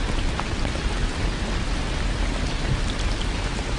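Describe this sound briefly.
Steady rain falling on leaves and a wet paved path, an even hiss with occasional single drips standing out.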